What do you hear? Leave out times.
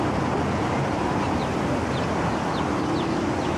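Steady rumble of outdoor traffic.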